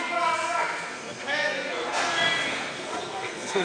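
Several people shouting and talking at once in a gymnasium: spectators and coaches calling out to wrestlers during a bout.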